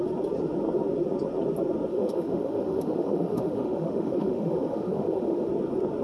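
A car's air conditioner blowing a steady hiss inside the cabin, with a few faint clicks as someone drinks from a plastic bottle.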